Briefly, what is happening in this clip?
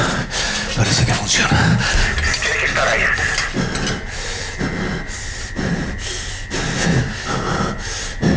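Heavy breathing and muffled, indistinct voices, with frequent knocks, scrapes and thumps of gear and camera handling as a helmet-camera wearer moves through a cramped space.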